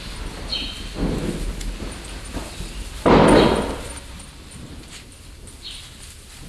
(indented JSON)
{
  "title": "Düsseldorf, Bauernhäuser Weg, Pferdestall",
  "date": "2008-06-16 17:34:00",
  "description": "Pferdehof am Segelflughafen Düsseldorf, Hubbelrath, im Stall, Hundewimmern, Pferdehufe\n- soundmap nrw\nproject: social ambiences/ listen to the people - in & outdoor nearfield recordings",
  "latitude": "51.27",
  "longitude": "6.85",
  "altitude": "110",
  "timezone": "Europe/Berlin"
}